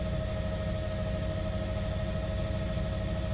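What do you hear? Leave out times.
Helicopter in flight heard from on board: a steady engine and rotor drone with a constant whine over a deep rumble.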